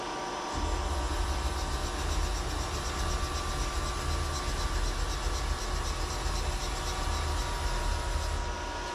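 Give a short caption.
CNC mill's Z axis driving the spindle head up.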